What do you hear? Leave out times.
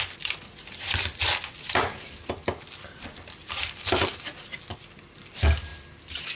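Kitchen knife slicing through a head of cabbage on a plastic cutting board: crisp crunching cuts at irregular intervals, with the blade knocking the board.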